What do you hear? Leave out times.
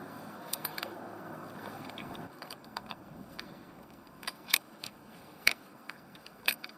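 Plastic and brass hose fittings clicking and scraping as they are handled and screwed together by hand, with irregular sharp clicks and a few louder knocks of parts against each other.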